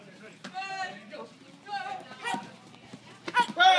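High-pitched voices giving short shouts during a taekwondo sparring exchange, several over the four seconds, the loudest and longest near the end. A quick run of sharp knocks comes just before that loudest shout.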